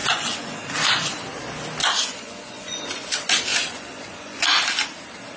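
Kitchen knife slicing shallots and red chilies on a wooden cutting board: a series of sharp, irregular taps as the blade meets the board, about eight or nine of them, some in quick pairs and threes, stopping about a second before the end.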